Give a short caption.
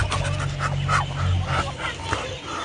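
Muscovy ducks at close range making short breathy huffs and soft calls, many in quick succession.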